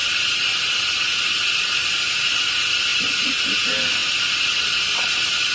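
Steady high-pitched buzzing hiss of a forest insect chorus, typical of cicadas, holding one level throughout. A few faint short low calls come in about three to three and a half seconds in.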